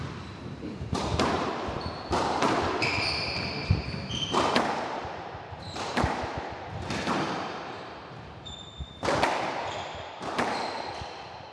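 Squash rally: the rubber ball cracks off rackets and walls about once a second, each hit echoing around the court, with short high squeaks of the players' shoes on the wooden floor between shots.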